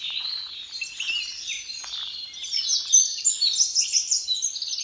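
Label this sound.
songbirds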